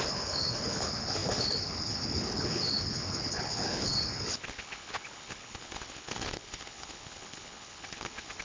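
An insect's steady high buzz, with short higher pips repeating a little under once a second, cuts off suddenly a little under four and a half seconds in. After it, a few sharp cracks and rustles, and near the end a fast, faint ticking starts.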